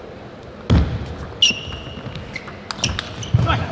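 Table tennis rally: sharp clicks of the celluloid-type ball off the bats and table, with a loud thump about a second in. A high shoe squeak on the court floor follows, then more quick ball strikes near the end.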